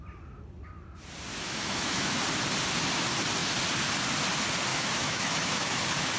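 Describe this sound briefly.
Water rushing over a small stepped weir in a stream.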